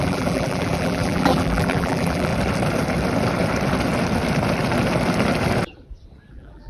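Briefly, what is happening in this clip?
Pot of noodle soup simmering on a gas stove, a steady hiss, with a few clinks of a metal spoon against the pot.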